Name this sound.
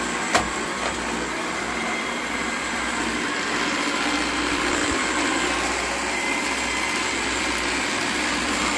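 robot vacuum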